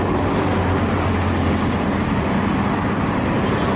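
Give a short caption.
Steady road traffic on a bridge: engines of passing cars and motorcycles hum and drift in pitch over a constant rumble of traffic.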